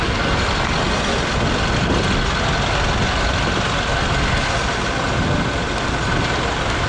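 Steady rumble of motor vehicles and road traffic, with a faint steady high whine running through it.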